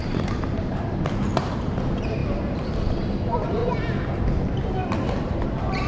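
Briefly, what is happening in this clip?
Badminton play on a wooden court floor: repeated sharp racket strikes on the shuttlecock and short high shoe squeaks, scattered irregularly, over distant voices that carry through the large hall.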